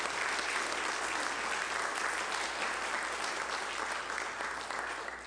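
Congregation applauding, steady and then dying away near the end.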